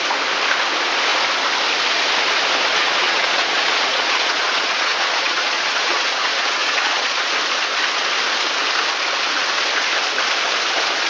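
Steady rush of running water from a stream, an even hiss with no breaks or swells.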